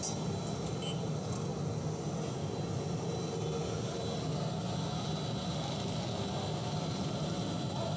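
Steady mechanical roar and whir of a busy street-food kitchen, running without a break, with a thin high whine over it.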